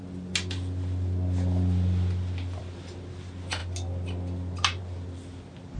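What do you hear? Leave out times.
Hair-cutting scissors snipping through hair a few times.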